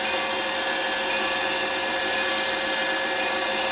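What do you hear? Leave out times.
Steady whirring of a small electric motor, with a constant whine held at several fixed pitches.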